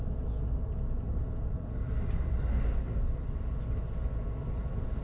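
Steady low rumble of the Relay Kamome limited express train running, heard inside the passenger car.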